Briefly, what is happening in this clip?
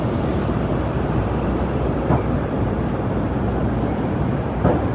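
Busy city street: a steady rumble of traffic with pedestrians' voices.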